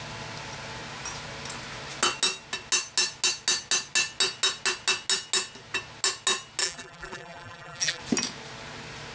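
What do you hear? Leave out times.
Hand tool at work on the steel Dana 30 differential housing.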